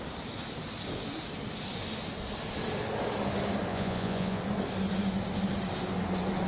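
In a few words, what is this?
steam locomotive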